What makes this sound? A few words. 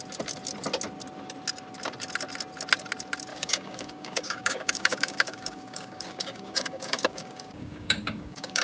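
ratchet wrench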